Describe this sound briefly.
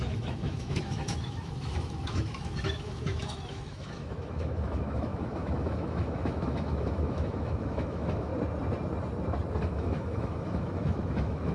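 Narrow-gauge steam locomotive and its carriage approaching and passing close by, growing louder, with many sharp clicks and rattles from the wheels and running gear.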